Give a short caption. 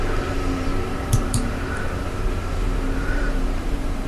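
Computer mouse clicking.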